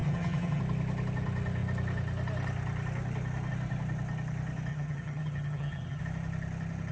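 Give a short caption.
Mini tractor's diesel engine running steadily under light load as the tractor moves across a yard.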